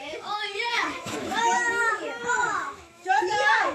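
Children playing and calling out in high voices, several at once, with a brief lull about three seconds in.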